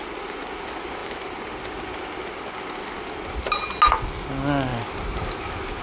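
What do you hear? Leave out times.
Wire whisk stirring milk into a roux in a metal pan, with faint light ticks against the pan over a steady low hum.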